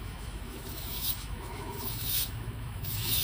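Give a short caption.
Merkur Progress adjustable double-edge safety razor scraping through lathered stubble on the neck.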